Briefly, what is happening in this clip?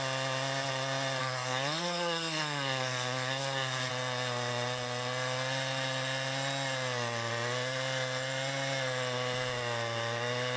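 Two-stroke chainsaw running hard while cutting into the wood of a large rain tree.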